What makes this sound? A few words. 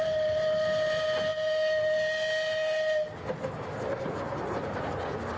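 steam locomotive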